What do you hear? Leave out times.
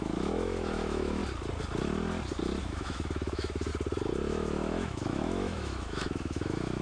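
Honda CRF250RX's single-cylinder four-stroke engine under hard off-road riding, its revs rising and falling over and over with throttle and gear changes.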